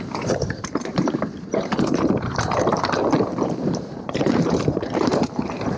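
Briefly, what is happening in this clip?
Mountain bike rolling fast down a dirt forest singletrack: knobby tyres crunching over dirt and roots, with the bike's chain and frame rattling over the bumps.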